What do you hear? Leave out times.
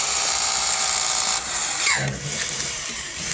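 Hydraulic rescue tool working on a car's door frame and pillar.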